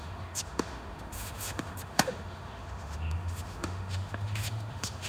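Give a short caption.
Tennis racket striking the ball in a rally.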